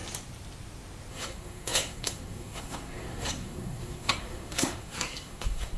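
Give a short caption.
Scattered light metallic clicks and ticks as a bicycle handlebar bar-extender bracket and its small bolts are handled and adjusted.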